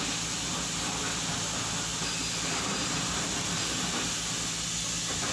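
An engine idling steadily, with an even low throb.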